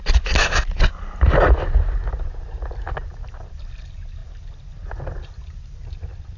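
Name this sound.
fish splash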